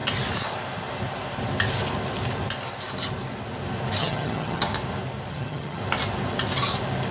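A utensil stirring chicken curry in a stainless steel wok, scraping and clinking against the metal at irregular moments, about nine times, over a steady low hum.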